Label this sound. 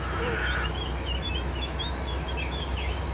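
crow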